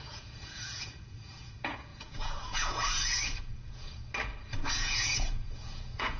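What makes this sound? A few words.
hand plane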